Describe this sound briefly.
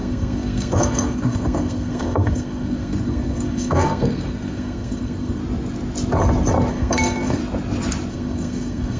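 Scattered light clicks and taps, about eight or ten of them, as walnut pieces are picked from a ceramic bowl by hand and pressed onto a buttercream-covered cake. A steady low hum runs underneath.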